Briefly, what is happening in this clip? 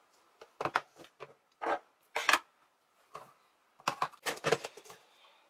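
Makeup palettes and products being handled and slotted into a wooden desktop organizer: a run of small clicks, taps and knocks.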